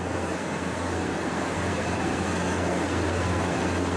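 Motorboat engine running steadily at planing speed, a low drone over the rush of water, growing gradually louder.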